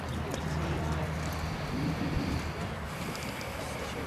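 A horse's hoofbeats on a grass arena, over distant voices and a steady low hum.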